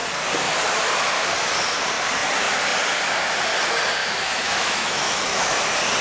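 Electric 1/10-scale off-road RC buggies racing on a dirt track: a steady hiss of tyres and drivetrains, with the faint high whine of the motors coming and going.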